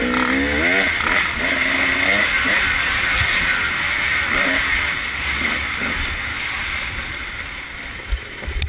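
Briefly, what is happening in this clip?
Dirt bike engine revving up and down as the bike is ridden hard along a rough trail, heard from on the bike.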